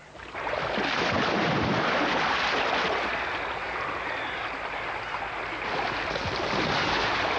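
Rushing water of a salmon river, a steady noisy wash that swells up about half a second in and then runs on evenly.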